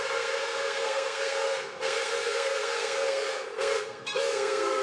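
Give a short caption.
Pere Marquette 1225, a 2-8-4 Berkshire steam locomotive, blowing its steam whistle in several long blasts as it approaches.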